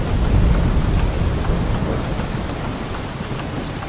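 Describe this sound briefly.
Steady rain pattering with a low rumble of thunder.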